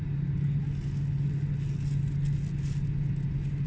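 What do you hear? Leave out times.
Steady low engine drone, with a few faint clicks over it.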